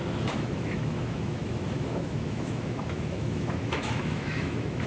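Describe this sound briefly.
A steady low rumble of room noise, with scattered short rustles and knocks from paper being handled and people moving about the room.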